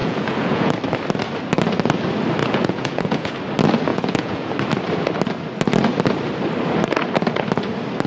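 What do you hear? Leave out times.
Aerial fireworks shells bursting in quick succession: many sharp bangs over a continuous rumble.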